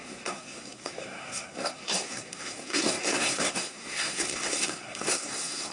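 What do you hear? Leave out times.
Cardboard product box being handled and opened by hand: rustling and scraping of cardboard broken by sharp snaps and clicks.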